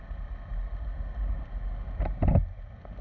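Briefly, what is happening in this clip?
KTM 390 Adventure's single-cylinder engine running under way, with wind buffeting the microphone.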